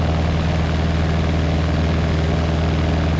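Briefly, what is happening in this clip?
Light propeller airplane's piston engine droning steadily in cruise, a deep even hum with no change in pitch.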